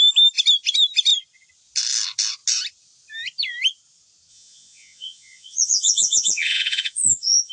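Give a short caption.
Brown-chested jungle flycatcher singing.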